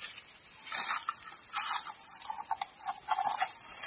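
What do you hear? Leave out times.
Steady high-pitched drone of insects in the forest canopy, with scattered short rustles and snaps from leaves and twigs as a pole with a collecting bag is worked in the branches of a weaver ant nest.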